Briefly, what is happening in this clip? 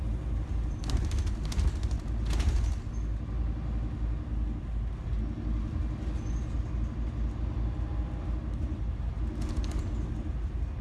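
Scania N250UD Enviro 400MMC double-decker bus under way, heard from inside on the top deck: the diesel engine's steady low drone and road rumble, with occasional sharp knocks and rattles as the bus goes over bumps.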